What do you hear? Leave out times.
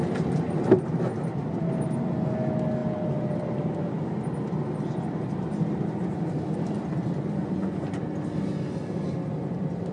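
Cabin noise inside a 1997 Steyr SL 12 bus with a Volvo engine at road speed.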